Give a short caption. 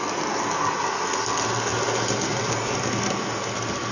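Model railway locomotive running on the layout's track, a steady motor hum with the rumble of wheels on rail.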